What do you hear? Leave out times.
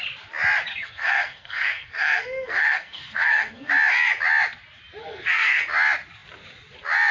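Crows cawing over and over, call after call with hardly a break, sometimes overlapping as if several birds.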